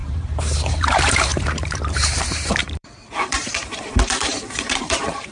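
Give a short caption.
A low steady hum.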